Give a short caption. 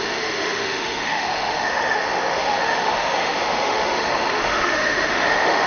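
Handheld hairdryer running on its hottest setting, a steady rush of blown air with a faint steady high tone, heating its coiled curly cord.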